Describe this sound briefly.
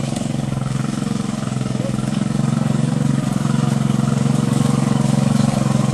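Small engine running steadily at a constant speed, the power unit for the hydraulic crane on a horse-drawn forest wagon.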